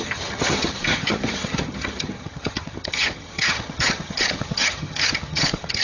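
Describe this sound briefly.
Ratchet wrench clicking as it works a 10 mm fastener loose.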